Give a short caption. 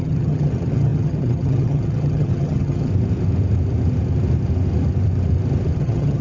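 Boeing 737 Classic full flight simulator's reproduced engine and runway noise during the takeoff roll at takeoff thrust: a loud, steady low rumble.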